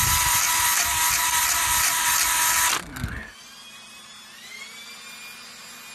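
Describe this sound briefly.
Cordless drill spinning a cylinder hone inside a bore of a Continental F244 flathead engine block, running loud and steady with rapid regular knocking, roughing up the cylinder walls so new piston rings will seat.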